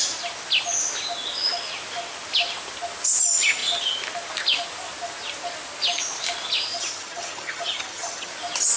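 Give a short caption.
Close-up eating sounds: chewing, lip-smacking and crunchy bites of grilled duck wrapped in fresh leaves, in short clicks.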